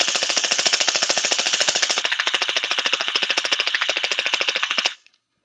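Anstoy AKM-47 electric gel blaster firing on full auto, a fast, even rattle of shots that lasts about five and a half seconds and then stops sharply.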